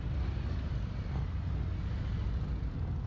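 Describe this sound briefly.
Heavy touring motorcycle engines running at low speed, the revs rising and falling gently as the bikes are feathered through tight slow-speed turns.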